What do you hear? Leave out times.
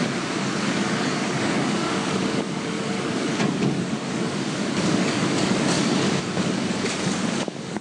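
Plastic shredder running under load as plastic film and big bags are fed into its hopper and torn up by its rotating and fixed blades.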